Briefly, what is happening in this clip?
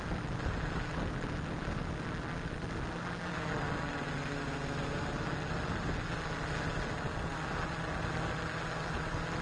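Electric motors and propellers of an S650APM hexacopter running steadily, heard from a camera mounted on the craft itself. Their tones shift in pitch as the throttle changes while it descends to a low hover.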